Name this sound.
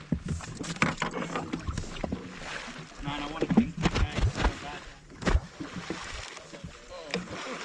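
water lapping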